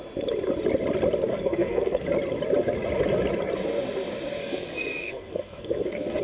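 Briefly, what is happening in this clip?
Scuba diver breathing through a regulator underwater: loud rushes of exhaled bubbles alternate with short hisses of inhaling.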